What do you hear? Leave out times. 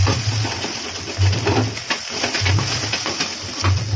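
Wooden spatula stirring and scraping scrambled egg around a hot brass kadhai.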